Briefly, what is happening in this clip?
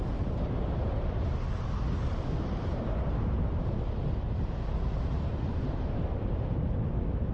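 Wind rushing over an action camera's microphone during a fast ski descent, mixed with the hiss and scrape of skis running on snow. The noise is loud and steady throughout.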